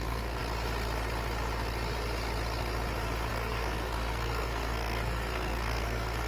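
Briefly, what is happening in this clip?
IMT 577 DV tractor's diesel engine running steadily under load as it pulls a three-shank subsoiler through the soil.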